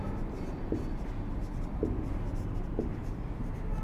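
Marker pen writing on a whiteboard: quiet scratching strokes as words are written.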